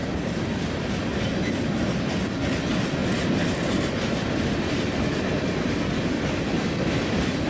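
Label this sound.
train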